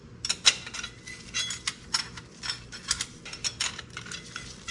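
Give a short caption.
Metal parts and hand tools clinking and clicking irregularly as a motorcycle slipper clutch is assembled.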